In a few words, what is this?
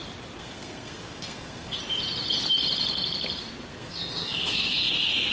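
guidance chime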